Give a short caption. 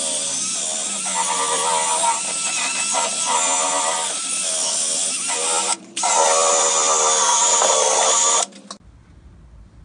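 Cordless drill spinning a foam polishing cone against a bare aluminum snowmobile tunnel, buffing out metal polish at speed.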